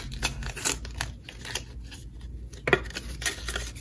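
Paper banknotes rustling and flicking as they are handled and tucked into a clear plastic binder pocket, with one sharper snap about three seconds in.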